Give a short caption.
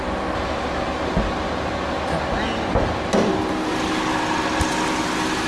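A 2009 Chevy Cobalt's four-cylinder engine idling with a steady hum while its hood is released and lifted.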